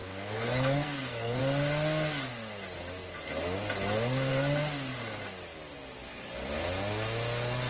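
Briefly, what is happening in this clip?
A power tool's motor speeding up and slowing down over and over, with a rough cutting noise and a steady high whine.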